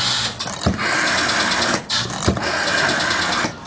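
Electromechanical selectors of a 1950s GEC PAX private telephone exchange stepping in two runs of rapid, even clatter as a call is dialled through, with a sharp relay click about a second in and another about two and a half seconds in.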